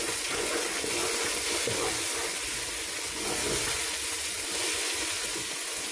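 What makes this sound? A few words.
frying food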